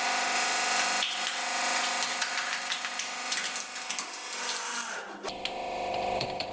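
Hydraulic press ram crushing a plastic toy dinosaur: the plastic breaks in many sharp cracks and snaps, starting about a second in and coming thick again near the end, over a steady machine hum from the press.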